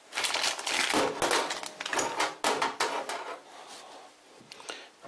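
Crinkling plastic packaging and light clicks of small steel parts as a drill chuck key is unwrapped and laid on the bench, busiest in the first half, then a few softer taps.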